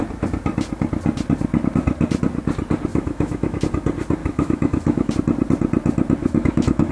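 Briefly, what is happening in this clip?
Honda 125cc single-cylinder, four-stroke, air-cooled motorcycle engine running through an open exhaust pipe with no silencer fitted, a fast, even chug of exhaust pulses.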